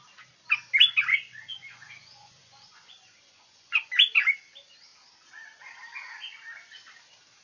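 Stripe-throated bulbul singing: two short, loud phrases of quick notes, about a second in and about four seconds in, followed by softer chattering near the end.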